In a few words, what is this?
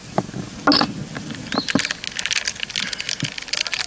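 climbing gear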